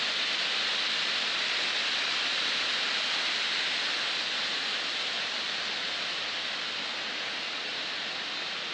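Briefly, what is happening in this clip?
Water rushing through a dam's spillway into churning whitewater below.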